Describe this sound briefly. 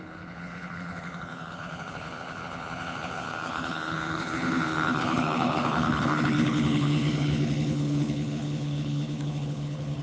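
O.S. MAX 55AX two-stroke glow engine of a radio-controlled model plane running at low throttle on a landing approach. It swells as the plane passes close by low over the runway and fades as it moves off.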